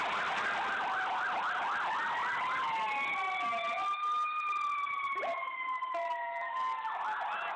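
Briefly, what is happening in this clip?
Fire engine sirens wailing in slow rising and falling sweeps, with more than one siren sounding together.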